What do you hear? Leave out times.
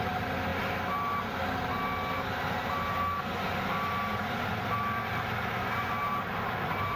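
Diesel engine and hydraulics of a CAT 375 excavator running under load as it digs and loads a dump truck.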